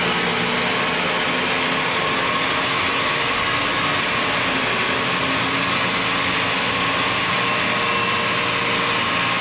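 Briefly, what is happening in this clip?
A BMW N52 3.0-litre inline-six in a 328i running steadily on a chassis dyno.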